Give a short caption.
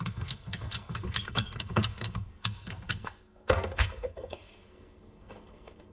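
PVC sink P-trap being unscrewed and taken off with metal slip-joint pliers, as the leaking trap is removed for replacement.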